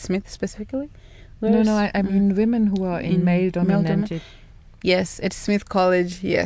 in the grounds of Tusimpe Mission, Binga - i am a black woman geo-scientist..
Binga, Zimbabwe, 31 July 2016